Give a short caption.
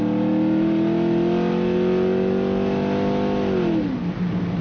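Chevrolet Corvette C5's V8 through a Corsa exhaust, accelerating under way.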